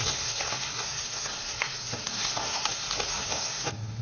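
Chopped onions sizzling in hot oil in a non-stick kadhai as they are stirred with a spatula, with scattered scraping taps. Near the end the sizzle drops suddenly to a softer one over a steady low hum.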